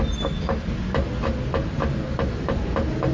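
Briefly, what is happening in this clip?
Heavy meat cleaver chopping roast crispy pork belly and BBQ pork on a wooden chopping block.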